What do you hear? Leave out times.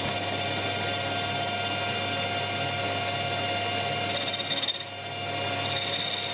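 Metal lathe starting up.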